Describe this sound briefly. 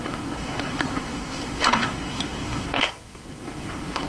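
Small metal clicks, taps and light scrapes of a flat steel tool working inside a folding camera's body, unscrewing the retaining ring that holds the shutter and lens assembly.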